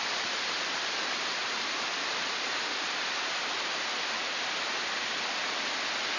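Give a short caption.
Waterfall pouring onto rocks: a steady, unbroken rush of falling water.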